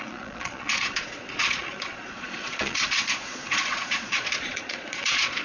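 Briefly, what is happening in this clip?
A plastic 4x4 Rubik's cube being turned quickly by hand: an irregular run of faint clicks and clacks as its layers snap round while an algorithm is carried out.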